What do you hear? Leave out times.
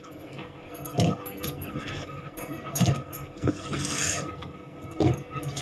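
Peeled small onions dropped by hand into a stainless-steel mixer jar: about half a dozen faint, scattered knocks and clinks against the jar.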